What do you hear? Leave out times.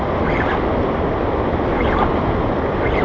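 River rapids rushing steadily, with a few faint, irregularly spaced clicks.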